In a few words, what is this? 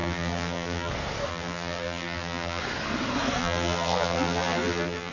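ocean waves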